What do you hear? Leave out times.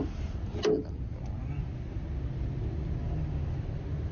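Car hood being opened on a 2014 Toyota Prius Plug-in.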